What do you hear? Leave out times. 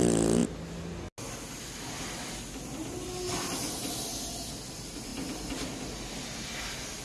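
Compressed air escaping between a lubed truck tire bead and its rim while the tire is being inflated.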